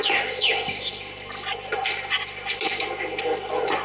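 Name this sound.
kittens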